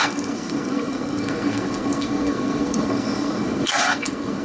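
A metal spoon scooping wet salad out of an enamel bowl and dropping it onto a steel plate: two short scraping, squelching bursts, one at the start and one about four seconds in, over a faint steady hum.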